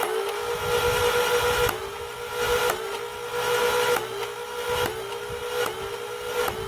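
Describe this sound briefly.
Dual-Stryfe Nerf blaster's four Rhino flywheel motors spinning up to a steady whine.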